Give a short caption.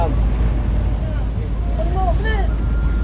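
Steady low rumble of idling traffic engines, including a bus alongside, heard through an open car window.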